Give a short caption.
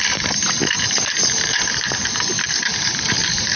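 Battery-powered toy train running along wooden track: a steady high-pitched motor whine with many small clicks and rattles from the wheels over the track.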